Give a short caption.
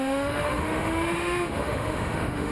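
Onboard sound of a racing motorcycle's engine at full track pace, the revs climbing and cutting back again and again through gear changes and corners, with heavy wind rush over the microphone.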